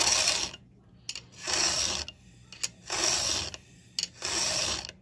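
Round chainsaw file rasping across a saw chain's cutter tooth in four even strokes, about one every second and a half.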